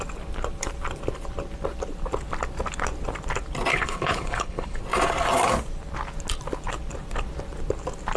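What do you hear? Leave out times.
Close-miked chewing of steamed clam meat: steady wet chewing and small mouth clicks.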